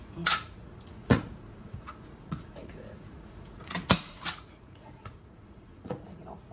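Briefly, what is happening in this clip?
Arrow PowerShot manual staple gun firing staples through fleece into an ottoman's wooden frame.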